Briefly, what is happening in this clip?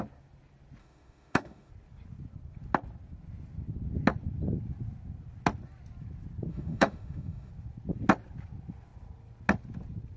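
Axe chopping wood.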